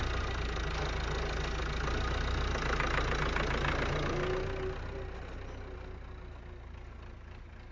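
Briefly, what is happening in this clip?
Massey Ferguson 165 tractor engine being started.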